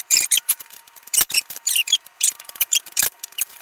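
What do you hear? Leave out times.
Sharp, irregular metallic clicks and clanks of hand tools and parts as the flywheel is worked off the engine.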